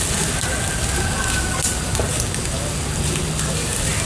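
Beef sizzling on a wire grill over a charcoal fire, with a few sharp clicks of metal tongs against the grill wire; the loudest click comes a little before the middle.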